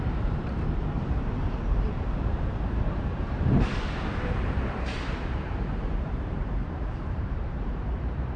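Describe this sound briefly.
City street traffic.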